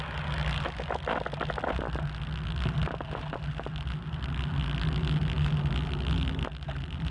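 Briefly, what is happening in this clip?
Bicycle rolling along a cracked street, heard from the handlebars: a steady low rumble of tyre and wind noise, broken by many sharp knocks and rattles as it rides over bumps.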